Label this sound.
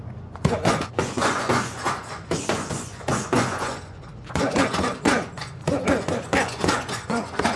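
punching bag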